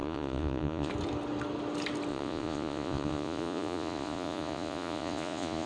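Raw potato sticks sizzling steadily in hot oil as they start to deep-fry, the oil bubbling hard around the freshly added chips. A steady low hum runs underneath, with a couple of light clicks about a half and one and a half seconds in.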